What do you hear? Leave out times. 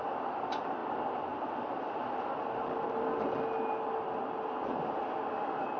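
An R 2.2 low-floor tram running along the track, heard from inside.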